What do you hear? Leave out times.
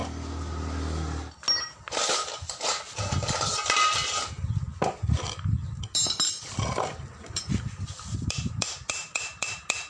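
Hammer blows on the steel body of a hydraulic bottle jack: a few irregular strikes.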